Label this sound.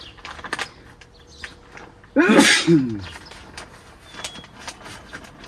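sneeze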